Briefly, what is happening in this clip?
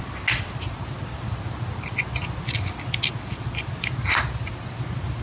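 Yellow plastic rebar safety cap clicking against a ribbed steel rebar as it is handled and pushed onto the bar end: three sharp clicks.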